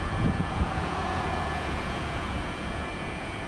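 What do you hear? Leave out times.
McDonnell Douglas MD-83's rear-mounted Pratt & Whitney JT8D turbofans running, a steady jet whine over a low rumble.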